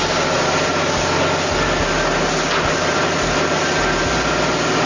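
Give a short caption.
Snack-processing line machinery running: a loud, steady mechanical din with a few faint steady tones through it.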